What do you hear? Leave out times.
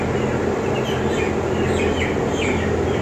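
A dense, continuous chorus of short high peeps from a flock of broiler chickens in a closed-house barn, over a steady low hum of running equipment.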